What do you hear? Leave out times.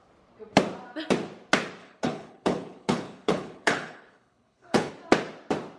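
Party balloons in a balloon garland being popped one after another with a knife.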